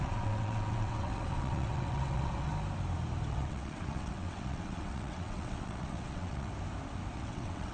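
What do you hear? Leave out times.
JCB 3DX backhoe loader's diesel engine running as the loader works.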